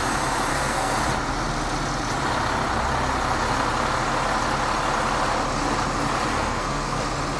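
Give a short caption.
International DT466E straight-six diesel engine of a boom conveyor truck running steadily at idle, driving the conveyor boom's hydraulics as the boom swings.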